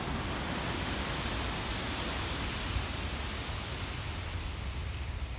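Steady, even noise of ocean surf on the beach, with wind buffeting the microphone.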